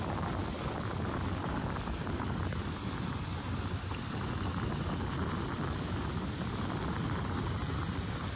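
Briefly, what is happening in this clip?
Steady wind noise on the microphone aboard a moving speed boat, swelling and easing slightly, with the boat's engine and rushing water underneath.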